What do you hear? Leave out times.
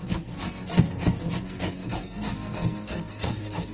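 A carrot being grated by hand on a stainless-steel box grater.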